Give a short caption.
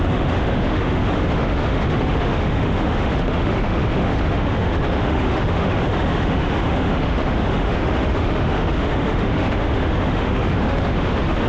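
Motorcycle under way at cruising speed: a loud, constant rush of wind buffeting the microphone, with the engine's low hum beneath it.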